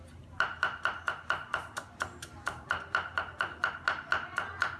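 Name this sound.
cleaver chopping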